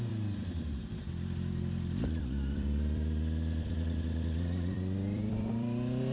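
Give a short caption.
Honda CBR sport bike's engine heard from on board.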